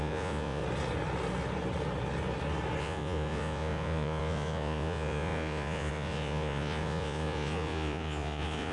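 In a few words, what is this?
engine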